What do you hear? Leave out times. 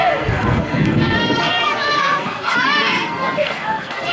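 Many children's high-pitched voices calling and shouting over one another at once.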